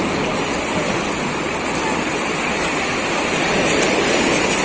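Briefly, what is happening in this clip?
Steady rush of flowing river water against the rocks.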